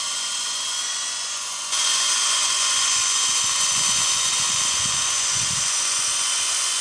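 Radio-controlled model helicopter in flight: a steady high-pitched whine of its motor and rotors that gets suddenly louder a little over one and a half seconds in. Low rumbling comes in around the middle.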